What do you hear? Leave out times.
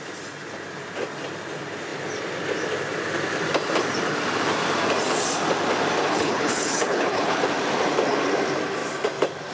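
Kominato Railway KiHa 200 diesel railcar passing close by, its wheels clacking over the rail joints.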